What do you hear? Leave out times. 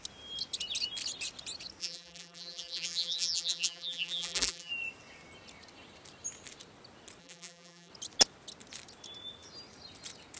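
Outdoor ambience.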